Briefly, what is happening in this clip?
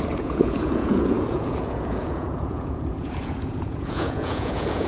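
Wind buffeting the camera microphone on a seaside wall: a steady low rumble.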